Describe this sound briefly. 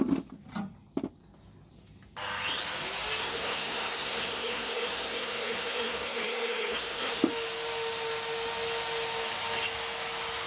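A few handling knocks.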